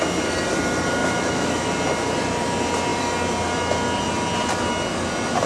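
Steady hum with thin high whining tones over faint street background, and a couple of soft ticks near the end.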